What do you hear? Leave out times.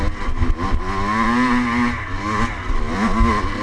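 Dirt bike engine on a rough trail, revving up and falling back over and over as the throttle is worked and gears change.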